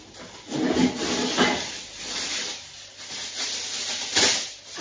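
Aluminium foil crinkling and rustling as it is handled, in uneven bursts. The loudest come about a second in and again a little after four seconds.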